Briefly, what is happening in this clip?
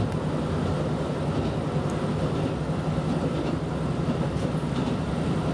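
Inside a KiHa 125 diesel railcar under way: a steady low diesel engine drone over the even rumble of wheels on rail.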